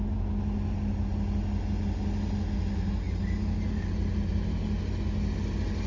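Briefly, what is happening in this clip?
Engine powering a truck-mounted Acker PT-22 core drill rig on a GMC C6500, running steadily at idle.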